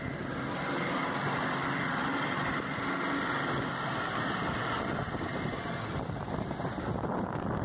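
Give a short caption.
Outboard motor of a small open motorboat running at speed, with water rushing past the hull and wind on the microphone.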